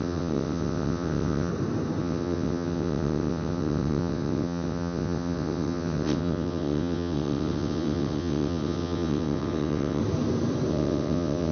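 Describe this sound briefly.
Jet engines of a flydubai Boeing 737 airliner running with a steady, even rumble as the aircraft moves along the runway.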